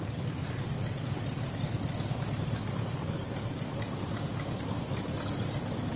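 Steady low rumble of a running engine, unchanging throughout.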